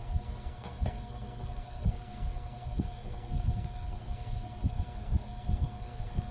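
Irregular low bumps and rumble of handling noise, over a faint steady hum of several tones.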